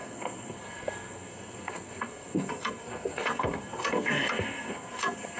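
Scattered sharp clicks and light knocks of metal latch rods and plastic clips being handled and snapped into place inside a ProStar truck's driver door, most of them in the second half. A steady high insect drone runs underneath.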